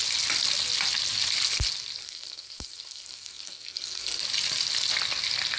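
Breaded chicken pieces deep-frying in hot oil: a steady sizzle with small crackling pops, briefly quieter in the middle. Two sharp clicks stand out, about two seconds in and a second later.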